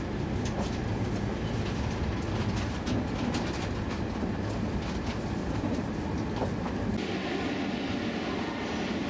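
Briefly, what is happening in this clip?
Running noise inside an E2 series Shinkansen car as it slows on the approach to its terminus.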